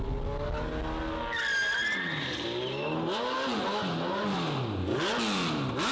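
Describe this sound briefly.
Suzuki Hayabusa's inline-four motorcycle engine revved hard several times in quick succession.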